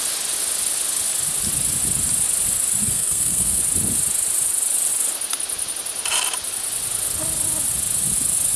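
Steady high-pitched chirring of meadow insects, over an uneven low rumble, with a brief sharper sound about six seconds in.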